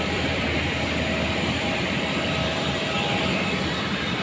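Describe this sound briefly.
Airliner jet engines running: a steady roar with a high, even whine.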